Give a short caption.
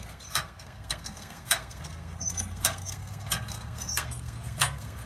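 Wheeled Crafco rubber melter cart being worked along the pavement.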